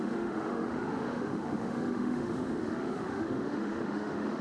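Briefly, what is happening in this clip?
A pack of BriSCA F1 stock cars racing round an oval. Their V8 engines run loud and continuously, with engine notes rising and falling as cars accelerate and pass.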